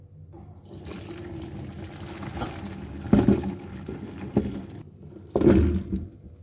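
Hot water and par-boiled potato sticks are poured from a pan into a stainless-steel colander in a sink. The water splashes and drains through, with two louder bursts about three and a half and five and a half seconds in as the potatoes drop in.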